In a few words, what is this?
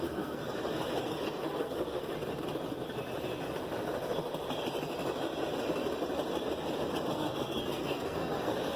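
freight train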